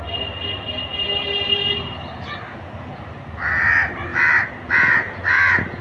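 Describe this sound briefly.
Crows cawing repeatedly, in runs of three to six calls with short gaps between the runs.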